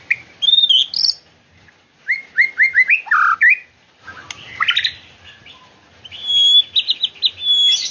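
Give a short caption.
White-rumped shama (murai batu) singing in separate phrases of fast sliding whistles and rapid rattling 'ketrek' runs, with short pauses between phrases.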